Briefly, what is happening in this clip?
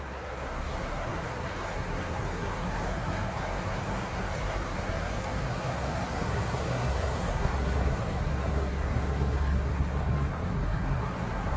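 KiHa 85 series diesel multiple unit moving off past the platform, its Cummins diesel engines working under power with a deep throb that grows louder.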